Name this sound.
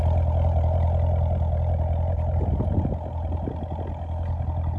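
car exhaust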